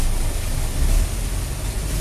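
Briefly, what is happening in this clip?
Low, steady road and engine rumble inside a moving car, as picked up by a dashcam.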